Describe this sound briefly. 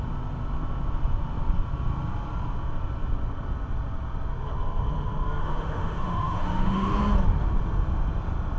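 Motorcycle engine running under way, with wind noise on the microphone.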